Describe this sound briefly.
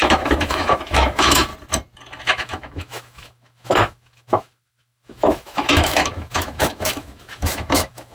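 Loose bolts, washers and a spacer clinking against the steel plow-mount bracket.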